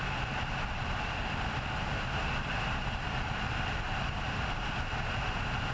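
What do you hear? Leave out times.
Helicopter in flight: a steady high turbine whine over a constant heavy rumble of rotor and engine noise.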